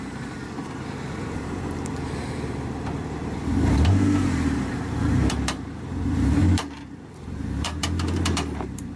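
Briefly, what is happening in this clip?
Jeep Wrangler JK engine running at low speed, its throttle swelling and easing repeatedly as it crawls over rocks, with scattered sharp knocks and clicks.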